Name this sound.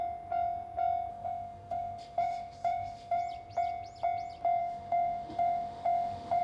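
level crossing, train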